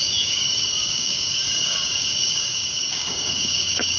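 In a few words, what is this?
insects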